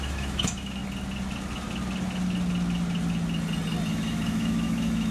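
Decorated truck's engine idling, its note dropping slightly and getting louder about two seconds in. A rapid, high-pitched beeping repeats throughout, and a single sharp click comes about half a second in.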